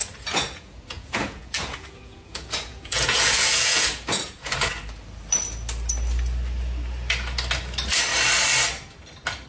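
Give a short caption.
Cordless impact driver undoing the jockey wheel clamp bolts on a camper trailer drawbar in about five short bursts, with small metallic clicks and knocks between them.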